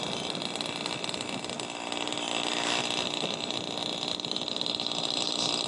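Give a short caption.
A twin-motor RC model Mosquito in flight, its motors and propellers giving a steady drone with a high whine.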